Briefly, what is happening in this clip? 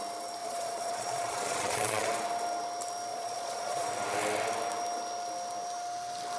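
Shark upright vacuum cleaner running with a steady high motor whine.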